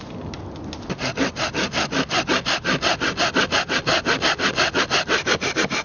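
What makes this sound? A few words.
hand saw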